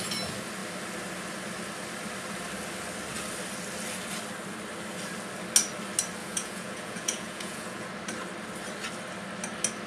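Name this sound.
chopsticks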